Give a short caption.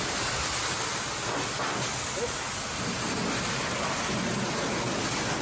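Pressure-washer wand spraying water into a car's engine bay: a steady hiss of high-pressure spray splashing on the engine and sheet metal.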